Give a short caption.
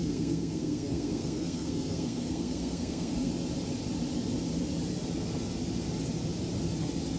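Airliner vacuum toilet finishing its flush.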